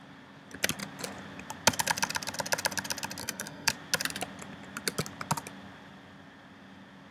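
Typing on a computer keyboard: a quick run of key clicks lasting about five seconds, densest in the middle, that stops a little before the end, over a faint steady low hum.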